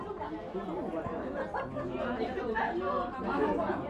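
Background chatter of other people in a restaurant: several voices talking indistinctly and overlapping, with no single voice standing out.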